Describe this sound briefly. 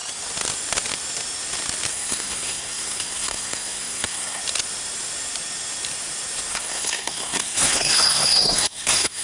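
Cordless drill driving drywall screws into gypsum board.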